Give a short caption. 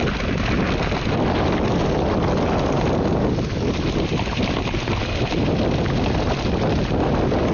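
A 2019 Rocky Mountain Instinct mountain bike rolling down a rocky dirt track, heard from a camera on the rider. There is heavy wind noise on the microphone and a constant rattle and knocking from the tyres and bike over loose stones.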